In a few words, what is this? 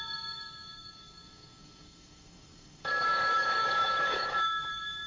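telephone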